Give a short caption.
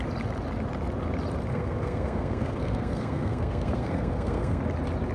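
Steady wind noise with a low hum underneath and faint scattered ticks.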